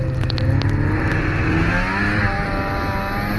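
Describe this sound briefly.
Snowmobile engine running under way, with a crackle of noise over it throughout.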